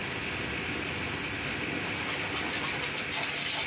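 High-pressure water jet spraying onto a motorcycle's front wheel and forks: a steady hiss of spray and splashing.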